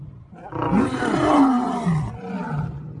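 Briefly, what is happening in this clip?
Male lion roaring.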